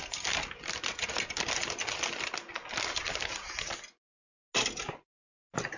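Clear plastic bag crinkling and rustling as a grey plastic sprue is slid out of it, a dense crackle of small clicks. It stops suddenly a little past halfway, then comes back as three short rustles near the end.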